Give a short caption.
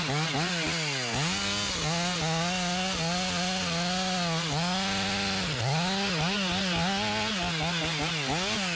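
Stihl MS 500i chainsaw, an 80 cc fuel-injected two-stroke, revving up to full throttle and cutting wood.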